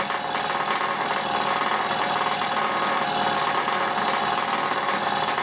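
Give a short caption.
York compressor running, belt-driven by an electric motor on a variable frequency drive set to about 80 Hz: a steady, even mechanical running noise with several held tones over it.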